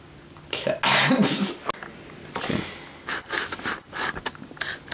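Stifled laughter: short, noisy bursts of breath, the loudest about a second in, followed by several smaller ones spread over the next few seconds.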